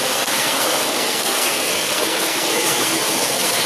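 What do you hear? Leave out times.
Steady outdoor background noise, an even hiss with no clear single source.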